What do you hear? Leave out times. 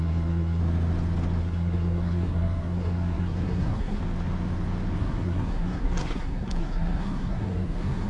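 Kenworth K100 cabover's diesel engine pulling the truck along, heard from inside the cab as a steady low drone with road noise.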